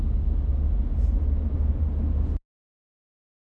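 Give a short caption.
Steady low road and engine rumble inside a moving car's cabin, picked up by a phone microphone.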